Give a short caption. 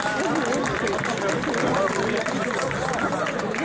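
A crowd of spectators talking and calling out over one another.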